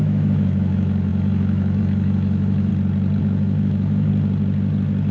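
Ferrari California V8 through an aftermarket Fi Exhaust system, idling steadily with a deep, even exhaust pulse.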